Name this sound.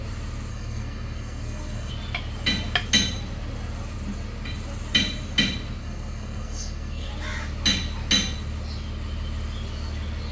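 metal clinks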